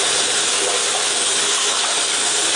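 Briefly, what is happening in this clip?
Water running from a bathroom sink faucet into the basin as a steady rush, with hands rubbing and splashing under the stream.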